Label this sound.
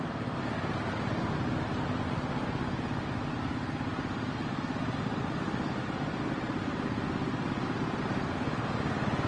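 engine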